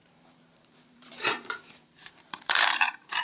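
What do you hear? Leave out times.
Crumpled aluminium foil dish being handled, crinkling.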